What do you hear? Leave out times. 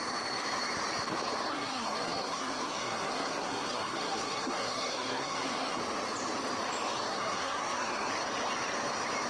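Steady riverside ambience: a constant rushing of flowing water with insects singing in several steady high-pitched tones over it, and a couple of light knocks.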